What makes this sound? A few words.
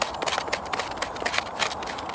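knife scraping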